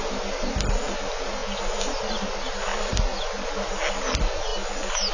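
Steady hiss of outdoor bush ambience with scattered short, high bird chirps and three low thumps spread through it.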